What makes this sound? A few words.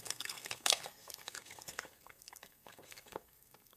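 snack chewing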